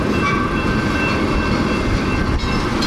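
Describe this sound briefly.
Freight train of tank cars and covered hopper cars rolling past a grade crossing: a steady rumble and clatter of wheels on rail, with two steady high tones over it.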